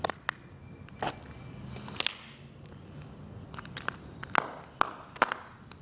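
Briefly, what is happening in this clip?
Nike high-top sneakers stepping on and grinding the shards of a smashed piggy bank on concrete.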